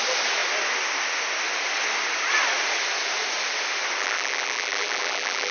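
Waterfall rushing and splashing in a steady, unbroken roar of falling water.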